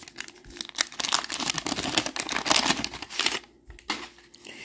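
Wax-paper wrapper of a 1990 Bowman baseball card pack crinkling and tearing as it is pulled open and crumpled in the hands. There is a dense crackle of many small snaps for about three and a half seconds, which dies down near the end.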